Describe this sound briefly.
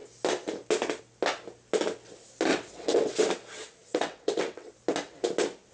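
Hockey puck and stick blade clacking as the puck is stickhandled back and forth on a whiteboard sheet.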